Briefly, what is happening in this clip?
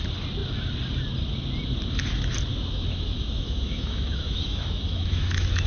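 Steady, high-pitched chorus of insects at dusk, with a low rumble underneath. A few short clicks come in small groups.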